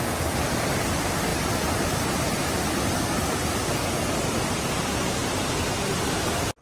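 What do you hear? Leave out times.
Mountain forest stream rushing over rocks in small cascades.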